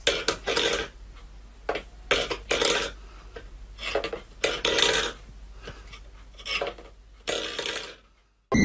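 Stainless steel pet bowl scraping and rattling against a wooden floor as a cat paws and pushes it, in irregular short rough bursts.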